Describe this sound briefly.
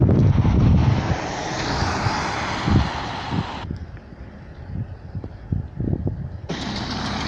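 Rushing road and wind noise of a moving vehicle, in two stretches that start and stop abruptly, with a few knocks in the quieter gap between them.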